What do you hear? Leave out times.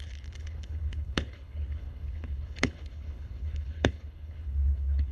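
Consumer firework battery firing: a rapid, irregular series of sharp bangs as the shots go up and burst.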